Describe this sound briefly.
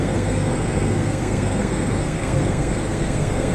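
Machinery of a zircon ore separating plant running: a steady mechanical din with a constant high whine over it.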